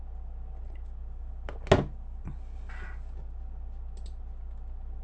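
A glass milk pitcher set down on a wooden tray with one sharp knock about one and a half seconds in, among a few faint mouth clicks from drinking and chewing, over a steady low hum.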